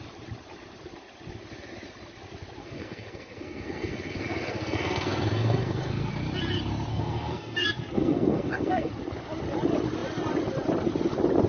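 Voices mixed with a nearby motor vehicle's engine, growing louder about three and a half seconds in and staying busy to the end.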